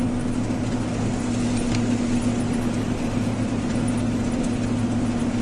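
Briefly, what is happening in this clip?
Van engine and road noise heard from inside the cab while driving on a snowy highway.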